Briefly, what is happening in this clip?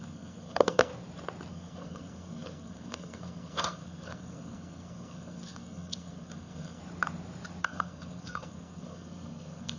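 A person chewing and biting into a burger and fries close to the microphone.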